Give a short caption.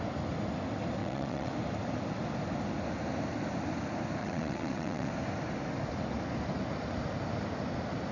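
Muddy floodwater rushing down a desert wadi in flash flood, a steady wash of water noise.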